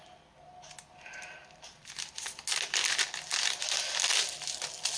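Thin plastic packaging crinkling and rustling as it is handled and pulled open by hand. The crinkling starts about two and a half seconds in after a quiet start, and is loudest near the end.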